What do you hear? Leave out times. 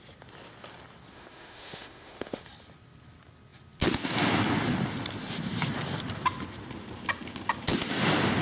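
Wild turkeys calling.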